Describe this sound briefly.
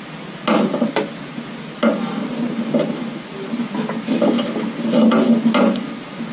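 Hands working at a taillight housing, twisting stripped wires together for a splice: irregular clicks, light knocks and rustling.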